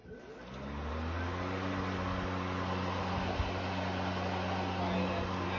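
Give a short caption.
Ryobi 40-volt brushless cordless lawn mower's motor and 20-inch blade spinning up with a rising whine.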